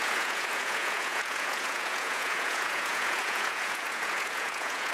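Studio audience applauding, dense steady clapping at an even level throughout.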